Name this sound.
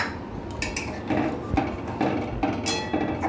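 stirring pot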